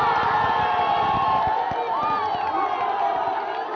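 Large football crowd cheering and shouting at a goal, many voices at once, loudest in the first second and easing slightly toward the end.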